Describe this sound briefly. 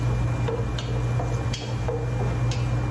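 Wooden spatula stirring garlic and onion sautéing in a little oil in a pot, with scattered clicks and scrapes of the spatula against the pot, over a steady low hum.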